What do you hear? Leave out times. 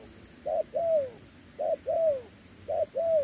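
Spotted dove cooing.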